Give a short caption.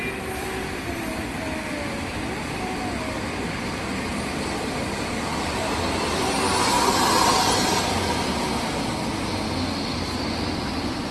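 Mercedes-Benz 1626 coach's diesel engine running as the bus pulls slowly away across the terminal apron.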